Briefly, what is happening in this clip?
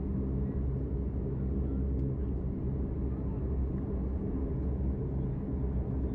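Bombardier Dash 8 Q400's Pratt & Whitney PW150A turboprops and propellers at low taxi power, heard inside the cabin as a steady, loud drone with several low tones.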